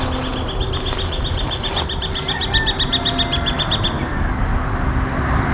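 A bird gives a rapid trill of evenly spaced high notes, about seven a second, lasting about four seconds, over a low steady rumble. Near the end a passing vehicle's noise begins to rise.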